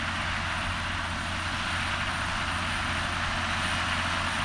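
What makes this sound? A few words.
tractor engine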